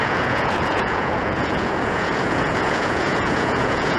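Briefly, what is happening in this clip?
Steady rush of airflow buffeting the onboard camera microphone of a Skyhook Discovery Mini RC soarer in flight, slowly swelling and easing.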